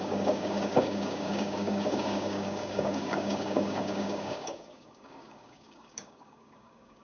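Beko WM6103 washing machine turning its drum during the final rinse: a low motor hum with water sloshing and the load tumbling, which stops about four and a half seconds in. A single click follows shortly after.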